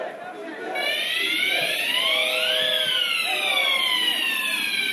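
A siren sounds once, starting about half a second in. Its pitch climbs for about two seconds and then slides slowly back down, over crowd chatter.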